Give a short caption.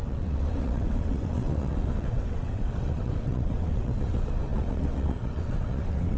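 Freight train of intermodal container cars rolling past: a steady, unbroken rumble of steel wheels on the rails.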